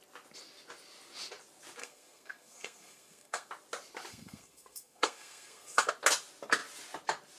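Plastic mop worked over a floor, its head and handle knocking and clicking irregularly, loudest and most frequent in the second half.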